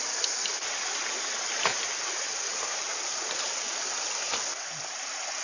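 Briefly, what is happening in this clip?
Shallow stream running over rocks, a steady rush of water, with a few light clicks on top.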